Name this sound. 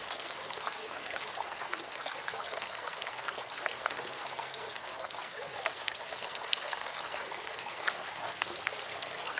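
stream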